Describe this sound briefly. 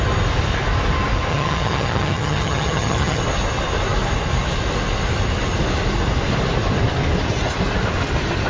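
Container freight train led by NR class diesel-electric locomotive NR6, its loaded container wagons rolling close by with a steady rumble and clickety-clack of wheels over the rail joints.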